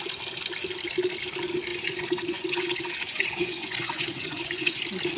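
A steady stream of fresh grape juice pouring from a cloth spout into a plastic bucket as a sack of grapes is trodden, with a steady low tone underneath.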